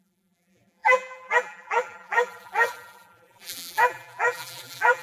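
Squirrel dog tree-barking at a treed squirrel: after about a second of silence, a run of sharp, evenly paced barks, about two a second, each dropping in pitch. Partway through there is a short break filled by a brief burst of noise before the barking picks up again.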